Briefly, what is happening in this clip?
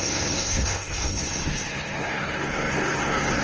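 Kingtech K60 model jet turbine running at low power while the RC jet taxis.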